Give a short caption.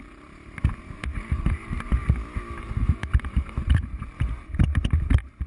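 Off-road motorcycle engine revving up and down on a rough trail.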